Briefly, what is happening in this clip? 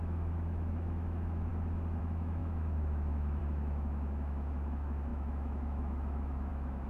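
Car driving along a road.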